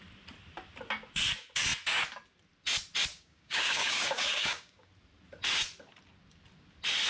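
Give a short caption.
Socket ratchet on a long extension working bolts on a small pressure-washer engine, clicking in repeated short bursts.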